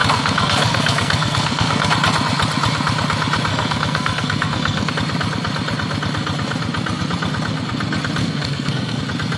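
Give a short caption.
Two-wheel hand tractor's single-cylinder diesel engine running with a fast, steady chug as the cage-wheeled tractor works through flooded paddy mud.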